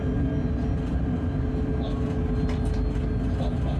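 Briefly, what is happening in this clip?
Freight locomotive running at speed, heard from inside the cab: a steady low rumble of wheels on rail with several steady humming machinery tones over it, and scattered sharp clicks and rattles.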